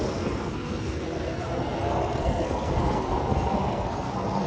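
Go-kart driving on an indoor track, heard from the driver's seat: a steady, even rumble of the kart running at speed.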